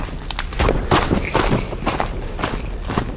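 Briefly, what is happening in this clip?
Footsteps of a hiker walking quickly downhill on a leaf-covered dirt and stone trail, an irregular run of crunching steps.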